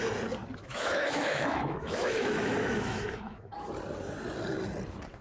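Loud, rough zombie-style roars in four long drawn-out bursts, the last one weaker and fading away.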